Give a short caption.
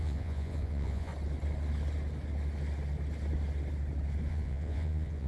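Steady low rumble of wind buffeting the microphone, over an even wash of water noise.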